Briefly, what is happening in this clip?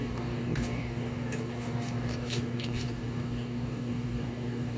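Checkout-counter ambience: a steady low electrical hum with faint voices, and a few light clicks.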